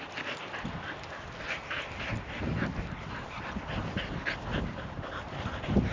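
English springer spaniel panting in quick, short, even breaths.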